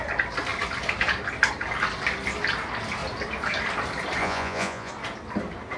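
Water from a kitchen tap splashing into a stainless steel sink as hands are rinsed and rubbed under it, an irregular spatter that thins out near the end.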